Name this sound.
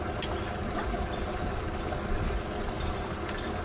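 trolling motor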